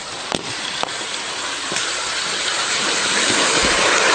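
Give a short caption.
Hornby OO gauge model train, an H class tank locomotive pulling two coaches, running on its track.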